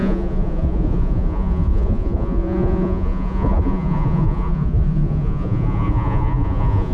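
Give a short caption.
A 2016 Scion FR-S's 2.0-litre flat-four, fitted with Tomei unequal-length headers and a Manzo cat-back exhaust, heard from inside the cabin being driven hard at an autocross. The revs swing up and down repeatedly.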